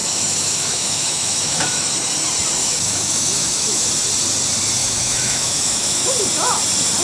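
Steady hiss of steam escaping from a scale Fowler Super BA live-steam ploughing engine, high-pitched and even, with no exhaust beat.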